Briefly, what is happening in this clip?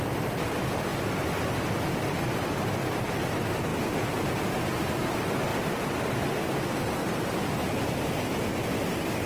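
River rapids: fast water rushing and churning over boulders, a steady, loud, even rush with no let-up.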